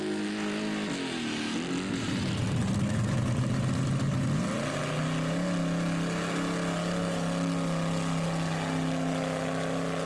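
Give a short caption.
Lifted mud trucks on tractor tires running their engines at high revs through a mud pit.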